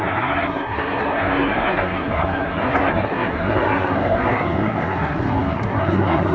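Four F/A-18 jet fighters flying past overhead in formation: a steady jet-engine rumble with a whine that slowly falls in pitch as they go by.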